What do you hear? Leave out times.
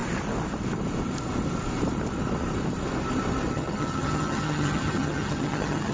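Wind rushing and buffeting over the microphone of a moving motorcycle, with the bike's engine running underneath.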